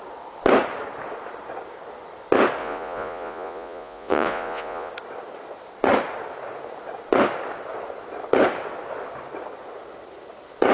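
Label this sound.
fireworks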